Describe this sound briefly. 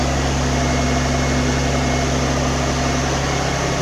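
Diesel engine of a Fiat-Hitachi FL175 crawler loader running steadily at idle.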